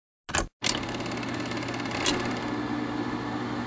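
A short burst about half a second in, then a steady, fast mechanical clatter over a low hum, with a sharp click a little after two seconds.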